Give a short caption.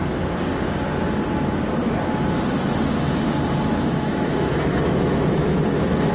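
Boeing 787-8 airliner's Rolls-Royce Trent 1000 turbofans running at taxi power as it rolls past. The engines give a steady rumble with a few held tones.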